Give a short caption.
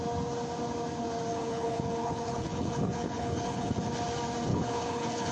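Self-propelled forage harvester chopping maize, running at steady speed with a high, even whine over a rumble of engine and machinery.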